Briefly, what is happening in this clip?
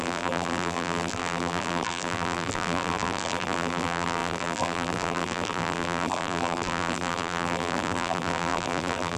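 Steady rain, with irregular scrapes and clinks of shovels digging into wet mud and stones.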